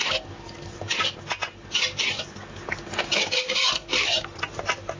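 Wooden spoon stirring a thin rice-flour batter in a stainless steel bowl, scraping and knocking against the metal in short, uneven strokes about every half second to a second.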